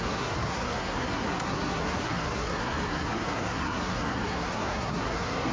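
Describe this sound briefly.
Steady rushing of water, an even unbroken noise that keeps the same level throughout.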